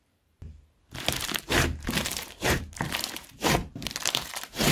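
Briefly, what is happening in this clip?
Crunchy slime studded with foam beads being worked by hand, crackling and popping.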